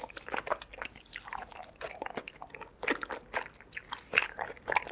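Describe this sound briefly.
Close-miked chewing of chewy tapioca pearls with the mouth closed.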